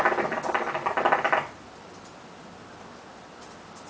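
Hookah water bubbling in the base as smoke is drawn through the hose: a rapid run of gurgles lasting about a second and a half, then stopping.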